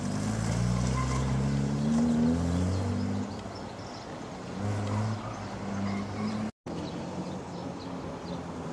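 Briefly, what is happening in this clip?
Jaguar E-Type roadster's straight-six engine revving as the car accelerates through a cone course.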